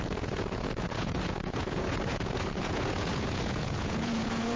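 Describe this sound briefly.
Racing sidecar outfit's engine heard on board at speed, its note climbing and falling repeatedly as the outfit accelerates and slows through the corners.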